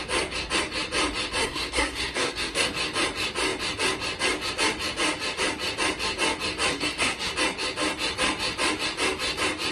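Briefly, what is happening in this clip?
Breath of fire.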